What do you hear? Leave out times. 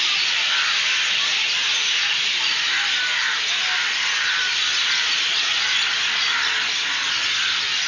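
A large flock of birds gathered in a treetop, all calling at once: a dense, unbroken mass of overlapping chirps.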